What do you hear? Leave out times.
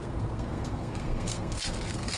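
2022 Donruss Elite football card foil packs being torn open and their wrappers crinkled.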